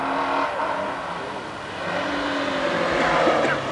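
Rally car's engine running under power as it approaches on a gravel forest stage, over steady tyre and gravel noise.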